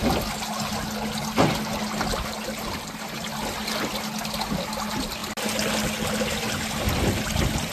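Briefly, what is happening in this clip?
Water trickling and splashing along a small boat's hull as it moves slowly, with a few light knocks.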